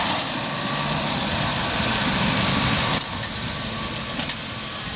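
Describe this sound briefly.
John Deere 6250R tractor's six-cylinder diesel engine running under load while pulling a six-furrow Lemken reversible plough.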